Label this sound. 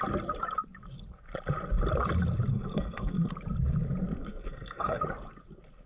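bubbles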